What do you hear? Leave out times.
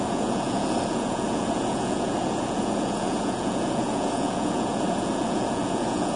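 Steady vehicle noise heard inside a car's cabin, an even noise with no changes.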